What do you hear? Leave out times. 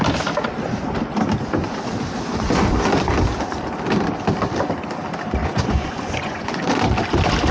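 A rope-and-netting crab pot hauled hand over hand up the side of a small boat and lifted out of the sea: water splashing and streaming off the pot, with scattered knocks of pot and rope against the hull.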